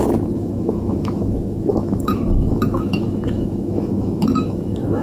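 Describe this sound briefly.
Metal spoon clinking against a glass bowl of cornflakes and milk, several light clinks, each with a short ring.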